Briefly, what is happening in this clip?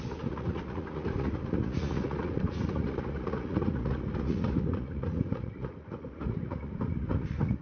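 FCL 353 narrow-gauge steam locomotive and its coaches running past and away, a steady rumble of wheels on rail with scattered clacks over the rail joints.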